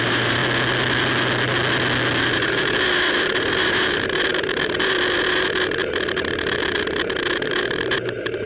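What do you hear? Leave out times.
BMW R 1200 GS Adventure's boxer-twin engine running under load on a steep mountain climb, heard through an onboard camera microphone along with wind and road noise. The engine note shifts a few times as the throttle changes.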